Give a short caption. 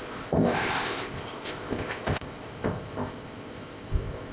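Light handling sounds of tableware.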